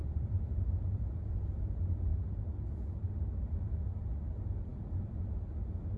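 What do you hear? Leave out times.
Steady low rumble of a car driving on a snow-covered road, the engine and tyre noise heard from inside the cabin.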